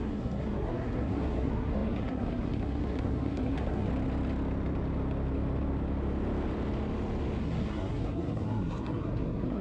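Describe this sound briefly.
ATV (four-wheeler) engine running at a steady pitch as it is ridden along, heard from the rider's seat.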